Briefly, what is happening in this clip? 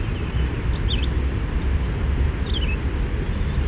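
A steady low outdoor rumble, growing a little louder.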